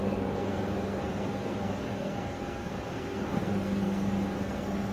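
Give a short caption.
Toshiba BP-150 R22 CNC horizontal boring mill running under power: a steady mechanical hum made of several held tones.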